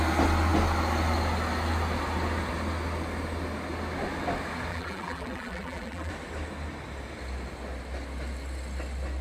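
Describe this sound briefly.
JR Hokkaido KiHa 40 diesel railcars pulling out of the station.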